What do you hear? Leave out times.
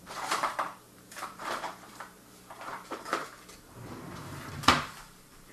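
Fountain pen and small plastic parts being handled on a table.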